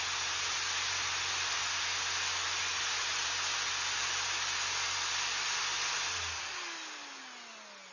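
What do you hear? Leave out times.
An electric drill with an oversized bit grinds off the head of a metal rivet holding a wiper-motor gear to its cam.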